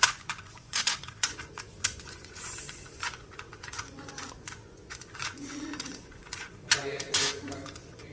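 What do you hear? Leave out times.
Plastic toy fire truck handled by hand: irregular light clicks and taps of its plastic ladder and body.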